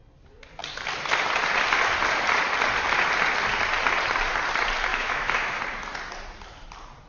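The last piano chord's ring dies away, then audience applause starts about half a second in, holds steady and fades out near the end.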